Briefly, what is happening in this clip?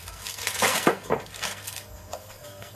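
Kitchen dishes and utensils being handled: clinks and knocks.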